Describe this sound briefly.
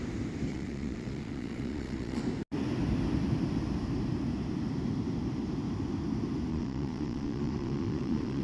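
Ocean surf breaking and washing up the beach as a steady rushing noise, mixed with wind on the microphone.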